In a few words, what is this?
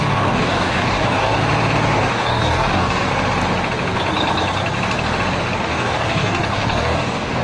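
truck engine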